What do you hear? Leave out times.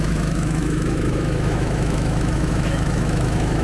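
Engine-driven Hobart welder-generator running steadily at a constant speed, a continuous low engine drone.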